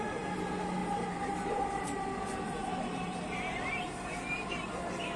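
Dhaka Metro Rail (MRT Line 6) train heard from inside the carriage while running on its track: a steady rumble with a faint motor hum and whine underneath.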